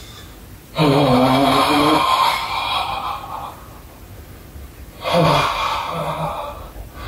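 A man letting out two long voiced sighs on the out-breath, an open 'ahh' during a bioenergetics breathing exercise. The first, about a second in, is the louder and fades slowly; the second comes about five and a half seconds in.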